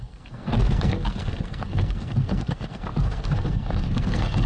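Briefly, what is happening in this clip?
Mountain bike riding over a rough gravel trail, heard from a handlebar-mounted camera: the tyres crunch and the bike rattles with a dense run of small knocks over a low rumble.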